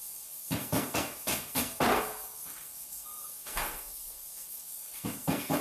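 Sharp knocks and clacks of flat-pack cabinet parts and hardware being handled and tapped. A quick run of light knocks comes about half a second in, the loudest knock a moment later, another near the middle, and a fast run of knocks near the end.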